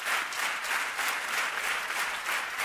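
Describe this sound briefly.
Theatre audience applauding steadily.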